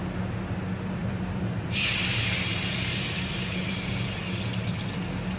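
Thin rice-flour malpua batter poured from a ladle into hot oil in a kadhai, setting off a sudden sizzle about two seconds in that slowly dies down as the batter starts to fry. A steady low hum sits underneath.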